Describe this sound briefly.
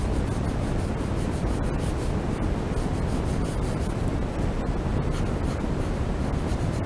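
Colored pencil shading on paper: a steady, scratchy rubbing of the pencil lead back and forth across the sheet.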